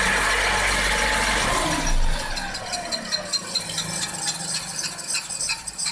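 Front wheel and driveshaft of a Toyota Avensis spinning under engine power in drive, with the car on a lift: a steady hum for about two and a half seconds. Then the level drops and a falling whine with light rattling follows as it slows. The hum is the drone of a worn right front wheel bearing that needs replacing.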